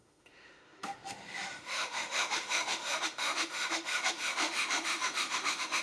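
Thick sausage gravy being stirred in its pan, a utensil scraping the pan bottom in quick, even strokes that start about a second in.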